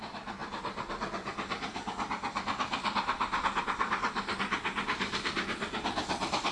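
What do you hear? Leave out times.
GWR Manor-class 4-6-0 steam locomotive 7828 hauling a passenger train.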